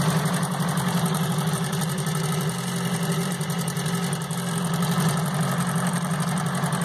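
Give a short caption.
Mercury Gnat 4 hp outboard motor running steadily at idle, its lower unit in a test barrel of water.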